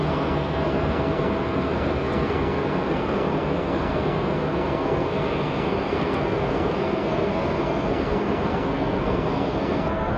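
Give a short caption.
Steady roar of jet airliner engines across the airport.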